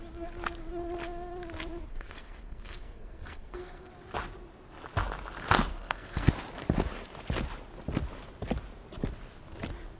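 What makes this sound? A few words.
footsteps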